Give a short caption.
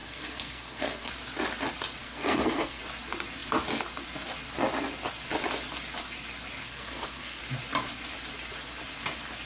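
Pork belly slices sizzling on a grill pan, a steady hiss, with scattered short clicks of metal tongs and smacks of chewing on top.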